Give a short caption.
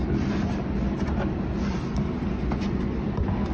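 Handling of a vinyl record's cardboard jacket and packaging: soft rustles and light taps.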